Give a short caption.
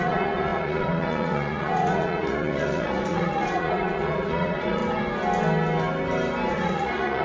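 A heavy ring of six church bells, cast by John Taylor & Co in 1925 with a tenor in E-flat of about 19¾ hundredweight, rung full-circle in changes. The strokes follow one another in a steady, unbroken rhythm, heard from the ringing chamber beneath the bells.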